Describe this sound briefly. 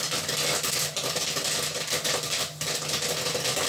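Popcorn machine kettle popping corn.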